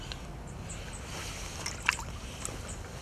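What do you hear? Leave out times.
Hooked mirror carp splashing at the surface of a lake while being played close to the bank.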